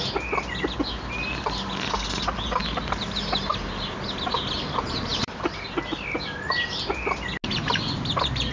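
A flock of chickens settling to roost in a tree, clucking and chattering softly among themselves. Short scattered clucks run through it over a steady patter of high chirps, with a few drawn-out rising and falling calls.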